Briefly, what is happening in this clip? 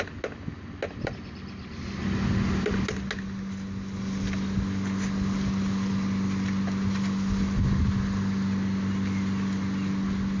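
A mass of honeybees buzzing as they are shaken out of a wooden package into a hive: a steady low hum.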